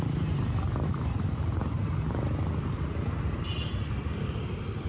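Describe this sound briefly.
Road traffic at a roundabout: a steady rumble of passing motorcycles and cars, swelling briefly now and then as vehicles go by close.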